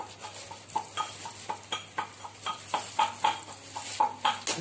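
Large kitchen knife chopping raw meat on a wooden log chopping block: quick, irregular chops, about three or four a second, each a short knock with a brief ring.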